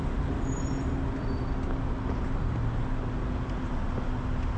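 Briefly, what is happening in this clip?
Cars running slowly along a street, a steady low engine rumble with no distinct events.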